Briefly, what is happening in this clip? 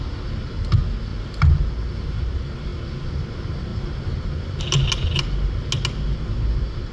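Steady low hum with a few short, sharp metallic clicks and clinks as a robot gripper handles M6 bolts.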